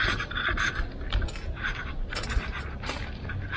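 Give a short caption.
Sunflower seeds rattling and scraping against the stone slab as chipmunks scrabble through the seed pile, in irregular clicking bursts.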